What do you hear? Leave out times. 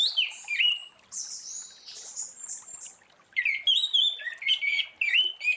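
Orange-headed thrush (anis merah) singing continuously: bursts of rapid, varied whistled and warbled phrases with brief pauses between them.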